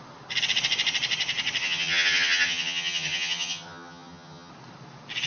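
Magpies chattering, a harsh, rapid rattling call, in alarm as they mob a hawk on its kill. One rattle starts about half a second in and lasts some three seconds; another starts near the end.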